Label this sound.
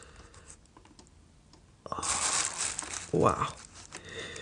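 plastic bag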